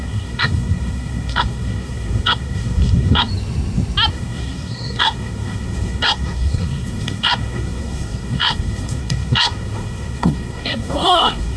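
A dog giving short high-pitched yelps, about one a second, then a quicker run of yelps near the end as it is let go and runs.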